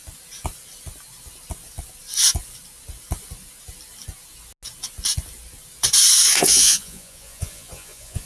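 Stylus tapping and scratching on a touchscreen as words are handwritten: a string of light, irregular taps. A short hiss comes near two and a half seconds in, and a louder one about a second long comes about two-thirds of the way through.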